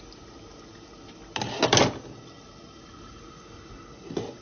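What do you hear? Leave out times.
Spiced curry base cooking in a covered wok on a gas stove, a steady low sizzle and bubble.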